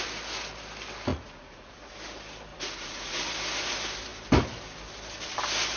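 Plastic packaging rustling as printer parts are unpacked, with two dull thumps, the second and louder one about four and a half seconds in.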